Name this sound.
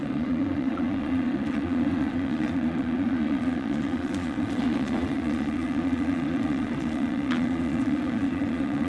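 deep frying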